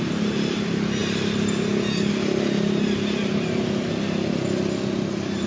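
A steady engine hum from a passing motor vehicle, growing louder to about halfway through and then easing off.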